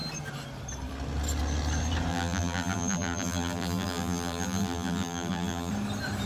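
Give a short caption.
Caterpillar D6R XL bulldozer's diesel engine running hard.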